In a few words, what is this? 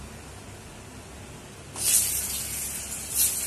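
frying food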